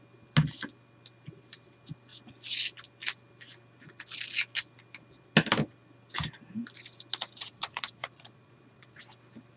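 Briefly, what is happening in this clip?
Hands handling paper and a roll of tape on a craft table: scattered taps, clicks and brief paper rustles as the tape is smoothed down along a paper hinge.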